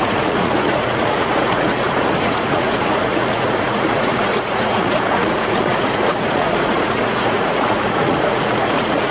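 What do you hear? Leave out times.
Small creek rushing steadily over rocks in a shallow riffle, a continuous even wash of running water.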